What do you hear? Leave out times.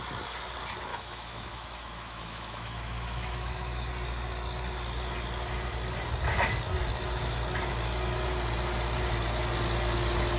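Kubota M6040 tractor's diesel engine running steadily under load as it pulls a disc plow through dry soil.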